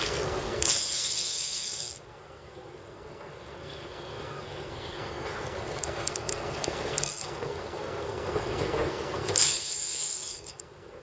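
Water splashing as a hooked largemouth bass thrashes at the surface while it is reeled in. There are loud bursts about half a second in and again near the end, with quieter sloshing between.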